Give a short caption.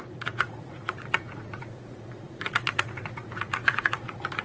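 Typing on a backlit mechanical computer keyboard.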